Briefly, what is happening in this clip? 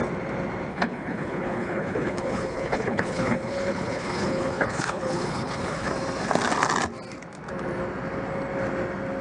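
Diesel engines of a tracked excavator and a tracked dumper running steadily, with a steady hum in the background and a few knocks from debris being handled.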